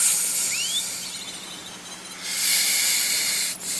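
Beach ambience: two swells of hissing noise, each a second or two long, with a short rising chirp about a second in.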